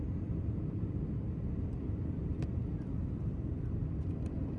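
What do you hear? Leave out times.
Airbus A319 cabin noise from a window seat over the wing on the descent to landing: a steady, low rumble of the jet engines and rushing air.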